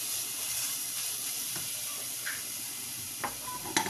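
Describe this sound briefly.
Garlic paste sizzling steadily in hot oil in a nonstick pot while a silicone spatula stirs and scrapes it.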